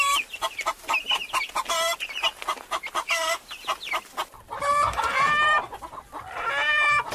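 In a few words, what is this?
birds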